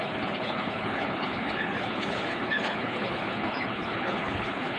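AC/DC solar ceiling fan running at speed: a steady rushing of air from the spinning blades, with motor noise.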